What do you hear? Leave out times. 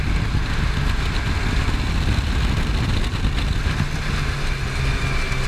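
Open-wheel formula race car's engine running hard on track, heard from the cockpit. Its note rises and falls repeatedly under heavy low wind rumble.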